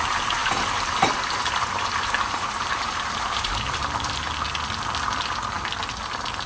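Beaten eggs frying in a frying pan: a steady light sizzle with fine crackles.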